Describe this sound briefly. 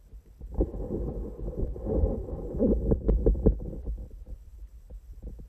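Muffled water sloshing and knocking against a submerged action camera's waterproof housing, coming in bouts.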